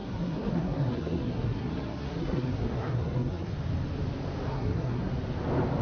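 Wind buffeting the camera's microphone: a steady, fluttering low rumble.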